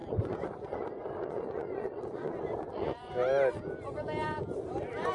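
A high, wavering shout rings out about three seconds in, followed by another short call, over a steady murmur of sideline voices.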